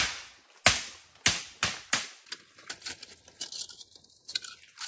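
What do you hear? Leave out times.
A long irregular series of sharp knocks from hand work at the ground, each with a short ring-out.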